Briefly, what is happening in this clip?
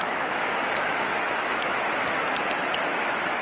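Floodwater rushing in a steady, unbroken wash of noise, with a few faint scattered ticks over it.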